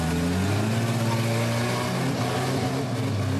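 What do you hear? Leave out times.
Several four-cylinder demolition-derby car engines revving up and down over one another, their pitches rising and falling as the cars push against each other.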